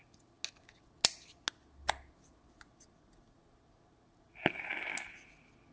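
A few sharp clicks and taps as the magnetic plexiglass door is snapped onto a LOKI Huginn mechanical squonk box mod, the loudest about one and a half seconds in. About four and a half seconds in, a click and then a short breathy rush of vapor being exhaled.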